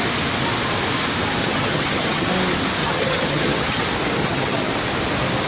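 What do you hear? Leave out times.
Steady rushing hiss of falling water from an indoor waterfall in a tropical conservatory.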